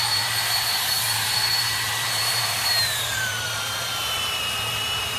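Hand-held electric power sander running with a steady high whine against the wooden hull of a canal boat, over a hiss of sanding. About two and a half seconds in, the whine drops in pitch and then holds steady at the lower pitch.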